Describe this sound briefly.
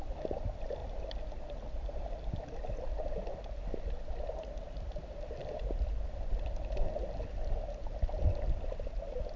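Muffled underwater sound picked up by a submerged camera while snorkeling: a steady low rumble and hum of moving water against the camera housing.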